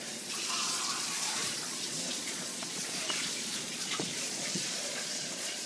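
Cat rolling and pawing in a heap of snow on a blanket: soft rustling and crunching of snow and fabric, with a few faint ticks, over a steady hiss.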